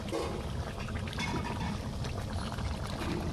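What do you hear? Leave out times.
Wood burning in a mud cooking stove, crackling and hissing.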